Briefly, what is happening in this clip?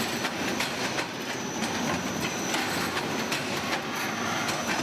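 Gabion mesh machine running steadily, a loud, dense metallic clatter of rapid knocks and clicks as it twists wire into hexagonal mesh and winds it onto a roll.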